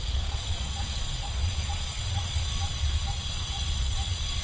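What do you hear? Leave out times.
Outdoor ambience.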